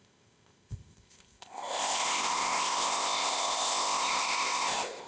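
Hair dryer switched on, blowing steadily for about three seconds, then switched off and winding down, drying wet watercolour paint on the paper. A small knock about half a second in, before it starts.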